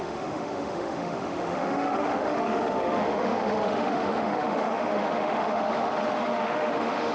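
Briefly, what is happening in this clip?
Rescue hovercraft's engine and ducted propeller running steadily as it crosses water and mud.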